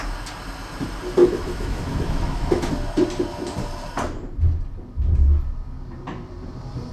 körnerstr., ubahn / subway - elevator ride
Cologne, Germany